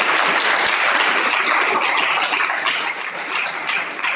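Audience applauding, thinning out near the end into a few scattered claps.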